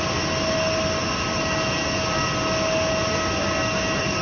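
Parked airliner's turbine noise: a steady high whine over an even rumbling hiss.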